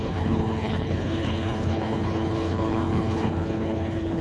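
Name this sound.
ship horn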